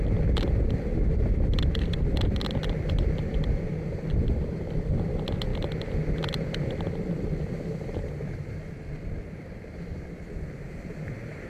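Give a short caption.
Wind buffeting the microphone of a camera on a moving kite buggy, with rattling and knocks from the buggy running over beach sand.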